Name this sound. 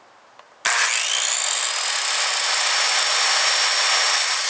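circular saw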